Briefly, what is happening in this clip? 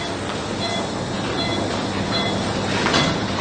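Operating-room sound: a patient monitor beeping at a regular pace over a steady hum of equipment.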